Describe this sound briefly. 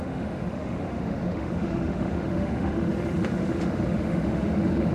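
Tokyo Metro Marunouchi Line subway train running through a tunnel. The rumble of wheels and motors grows steadily louder.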